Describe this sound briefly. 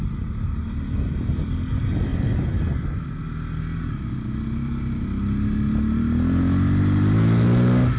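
Enduro motorcycle engine running on the move with wind rush.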